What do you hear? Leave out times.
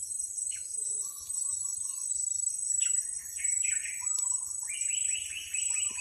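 Insects trilling steadily at a high pitch.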